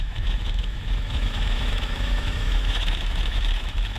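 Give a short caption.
Honda Africa Twin 1000 DCT's parallel-twin engine running under way, mixed with steady wind rush over the microphone.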